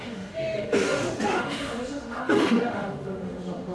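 A person coughing: two loud bursts of coughing about a second and a half apart, over low talk.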